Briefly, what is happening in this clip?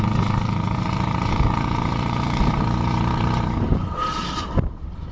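Scania R580 truck's V8 diesel engine heard from inside the cab while driving, running steadily under road noise.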